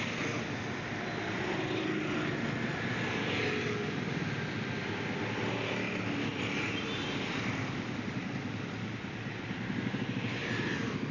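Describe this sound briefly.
Steady road traffic.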